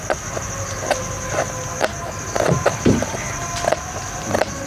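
Kitchen knife chopping a green bell pepper on a plastic cutting board: sharp, irregular taps of the blade striking the board, about six in five seconds.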